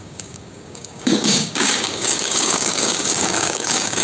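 A clear plastic bag of small drip-irrigation stakes crinkling loudly as it is picked up and handled in the hands, starting about a second in.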